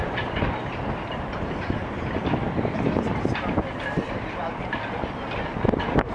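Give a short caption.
Wind rumbling on the microphone, with people talking and scattered clicks.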